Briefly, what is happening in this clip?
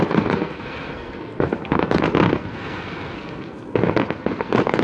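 Fireworks display.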